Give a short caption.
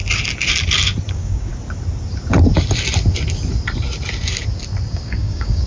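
Cat crunching dry kibble, a faint run of small crunchy clicks.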